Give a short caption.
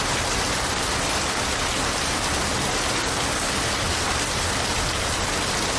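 Heavy rain falling steadily: a dense, even hiss of countless drops splashing on a surface, with no let-up or change.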